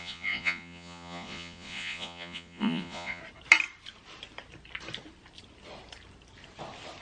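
Metal fork clinking and scraping against a glass bowl as ramen noodles are stirred and twirled, with sharp clicks scattered throughout, the loudest a little after three seconds in.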